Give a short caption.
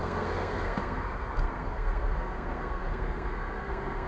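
Steady engine and tyre noise of a car being driven, heard from inside the cabin.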